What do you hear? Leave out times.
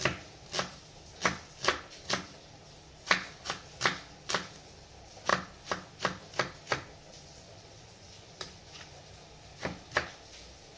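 Kitchen knife chopping a red onion on a wooden cutting board.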